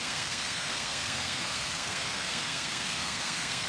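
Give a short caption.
Steady, unbroken rush of water pouring over a river waterfall and through the rapids below it, heard as an even hiss.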